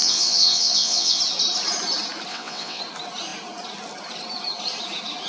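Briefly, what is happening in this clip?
Common chiffchaff singing.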